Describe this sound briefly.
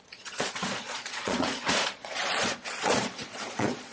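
Tissue paper rustling and crumpling as it is pulled out of a cardboard shoe box.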